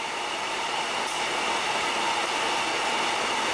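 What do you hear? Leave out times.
E6ACT Newag Dragon electric freight locomotive sounding a long horn blast, the RP1 'attention' signal, as it passes, the horn's pitch dropping with the Doppler effect.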